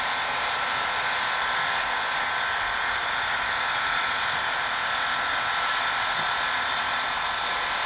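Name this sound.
steam locomotive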